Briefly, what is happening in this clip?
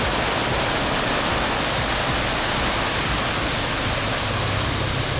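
Surf breaking and washing up a pebble beach.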